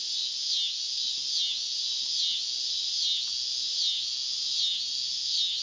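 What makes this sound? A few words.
insects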